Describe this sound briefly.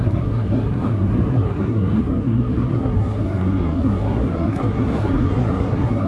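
Shanghai Transrapid maglev train heard from inside the passenger cabin while moving: a steady, mostly low rumble with a faint steady whine above it.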